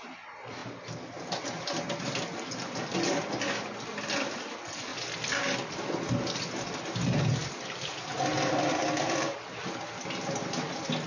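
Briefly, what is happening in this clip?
Kitchen tap running into a steel sink while raw chicken pieces are rinsed by hand under the stream, water splashing unevenly.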